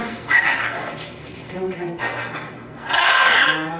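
Young blue-and-gold macaws calling with short grunting calls, then one loud, harsh squawk about three seconds in.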